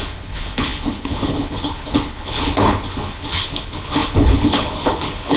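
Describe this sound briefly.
Plywood frame and a metal canopy extractor unit being handled and shifted on a worktop during a test fit: scattered knocks and scrapes.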